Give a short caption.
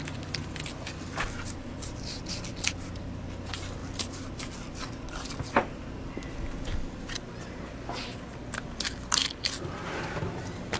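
Fillet knife (an 8-inch Dexter Sportfish) cutting a blackfin tuna loin away along the backbone. The blade makes irregular short scrapes and clicks against the spine and bones, some in quick clusters.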